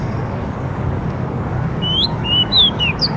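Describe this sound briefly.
Birds chirping in four quick clusters of short, sharply rising and falling high notes over a steady rushing background noise.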